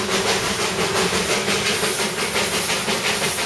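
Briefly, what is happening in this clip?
Narrow-gauge Darjeeling Himalayan Railway steam locomotive on the move.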